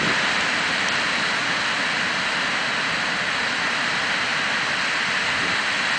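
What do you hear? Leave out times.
Ocean surf breaking on a sandy beach: a steady, even hiss of waves.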